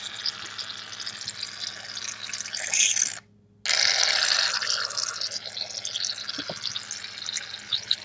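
Aerosol can of shaving cream spraying foam into a plastic tub: a hissing, sputtering spray that comes and goes in spurts. The sound drops out to silence for about half a second a little over three seconds in.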